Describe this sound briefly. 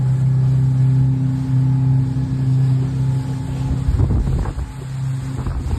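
Outboard motor of an aluminium motorboat running at speed with a steady drone, the hull slapping through waves and spray hissing off the bow.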